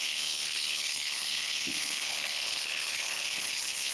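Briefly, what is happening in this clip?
Electric shearing handpiece running steadily as it cuts through alpaca fleece, a high, even buzz.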